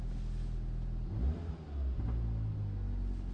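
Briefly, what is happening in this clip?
MINI Cooper's four-cylinder engine running just after being started on a newly fitted starter motor, heard from inside the cabin. It idles steadily.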